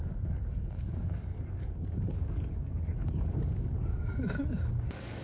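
Loud, uneven low rumble of road traffic and wind on the microphone. It cuts off abruptly about five seconds in.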